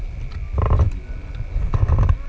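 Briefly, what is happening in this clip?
Gusty wind rumble on an action camera's microphone over open water, with scattered short knocks and a few brief bursts of sound. A faint steady high whine runs under it.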